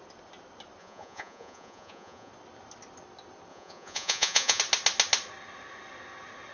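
A few faint taps, then a gas stove burner's igniter clicking rapidly, about a dozen clicks in just over a second. The burner then catches and its flame keeps up a steady hiss.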